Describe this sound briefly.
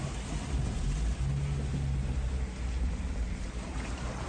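Car driving through floodwater, heard from inside the cabin: a steady low engine hum under the hiss and slosh of water churned up by the tyres.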